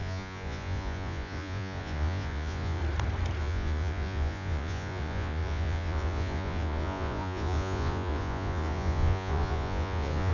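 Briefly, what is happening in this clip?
Wind buffeting the microphone and tyre rumble of a bicycle riding along a paved path, a steady noisy rush with gusty low rumbling.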